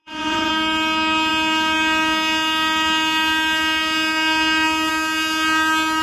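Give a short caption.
Indian Railways electric locomotive horn sounding one long continuous blast.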